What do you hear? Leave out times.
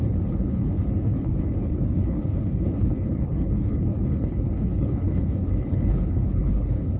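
Cabin noise inside an Airbus A321 during take-off.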